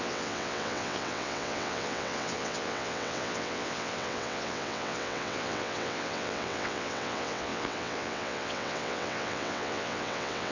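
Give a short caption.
Steady monsoon rain falling on crops and trees: an even hiss, with now and then a single nearer drop ticking.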